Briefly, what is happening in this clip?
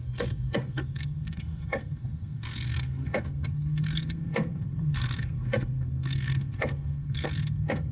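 Ratchet wrench clicking in single clicks and short runs, sharp and irregularly spaced, as the bolts on a 2006 Mustang V6's thermostat housing are tightened. A low steady hum sits beneath.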